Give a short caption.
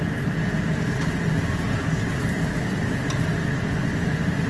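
Steady rushing noise of stir-frying: green vegetables sizzling in a wok on a gas hob, with a steady low drone under it and a few light clicks of the spatula against the pan.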